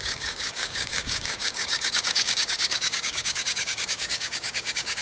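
Hand-drill fire-making: a wooden spindle twirled back and forth between the palms, rubbing and grinding on the fireboard in a rapid, even rhythm of about ten strokes a second. It stops suddenly just before the end.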